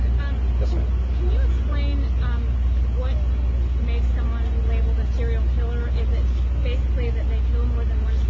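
A steady low hum runs underneath throughout, with a faint voice speaking off-mic in snatches over it.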